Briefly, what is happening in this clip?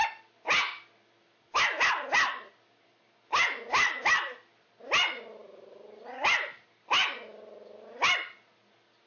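Small dog barking repeatedly in clusters of two or three sharp barks, some drawn out into growls, reacting to its own reflection in a mirror.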